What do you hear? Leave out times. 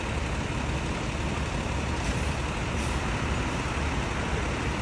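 Idling emergency vehicles and passing street traffic make a steady, low engine rumble.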